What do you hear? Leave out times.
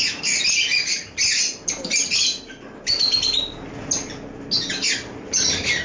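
A flock of rosy-faced lovebirds calling.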